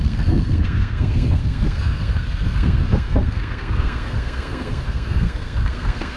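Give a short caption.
Wind rushing over an action camera's microphone while a mountain bike rolls fast down a dirt trail, knobby tyres on dusty dirt, with irregular knocks and rattles from the bike over bumps.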